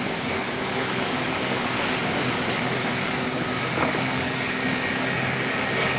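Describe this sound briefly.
Steady boat engine drone with a low hum and a faint higher whine over an even hiss.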